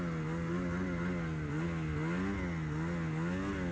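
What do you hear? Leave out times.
Snowmobile engine running.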